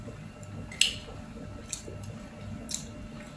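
A soft bread bun being torn apart by hand, giving three short, faint crackles about a second apart, the first the loudest.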